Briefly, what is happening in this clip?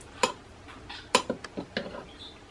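Metal spoon clicking and scraping against a glass dish while stirring and scooping a soft spread.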